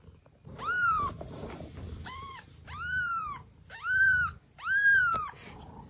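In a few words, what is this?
kitten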